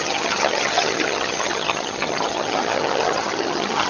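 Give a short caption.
Shallow sea water splashing and lapping in a steady wash, with small scattered splashes as a swimmer moves through it.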